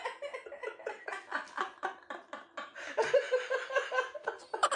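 A man and a woman laughing hard together, a long run of quick ha-ha pulses that swells again partway through.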